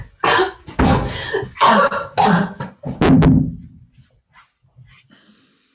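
A man coughing hard, about eight coughs in quick succession over some four seconds.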